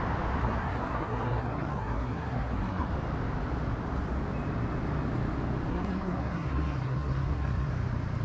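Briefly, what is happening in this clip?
City road traffic heard from a moving electric scooter, with a steady wind rumble on the microphone; vehicles swell past a few times.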